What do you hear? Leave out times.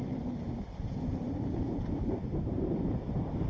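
Wind buffeting the microphone over surf washing against jetty rocks.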